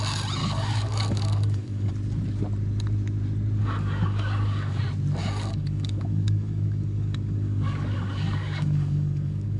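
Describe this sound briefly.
Boat's outboard motor running steadily at low speed, a constant low hum.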